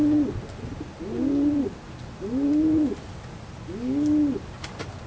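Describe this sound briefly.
Domestic pigeons cooing.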